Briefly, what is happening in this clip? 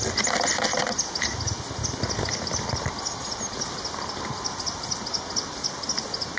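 Common buzzards scuffling in dry grass: a handful of short rustling, flapping bursts of wings and feathers.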